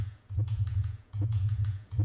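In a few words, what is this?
computer keyboard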